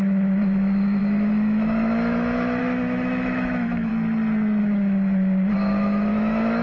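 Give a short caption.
2011 Suzuki GSX-R750 inline-four engine through a full Yoshimura exhaust, heard onboard at race pace. Its note rises and falls repeatedly with the throttle and gear changes.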